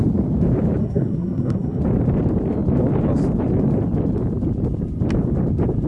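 Wind buffeting the camera microphone: a steady low rumble.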